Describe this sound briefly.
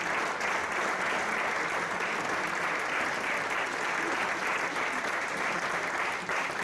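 Steady, sustained applause from a crowd of people clapping.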